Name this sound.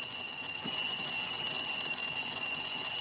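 alarm clock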